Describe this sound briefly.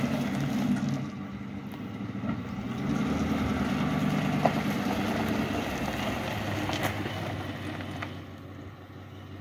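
2004 Ford F-150 4x4 pickup driving by on a gravel driveway: the engine running and tyres crunching over the gravel, growing louder as it approaches.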